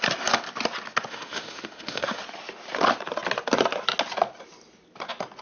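Thin cardboard light-bulb carton being opened by hand and the bulb slid out: irregular rustling, scraping and tapping of the cardboard, easing off after about four and a half seconds, with one more short scrape near the end.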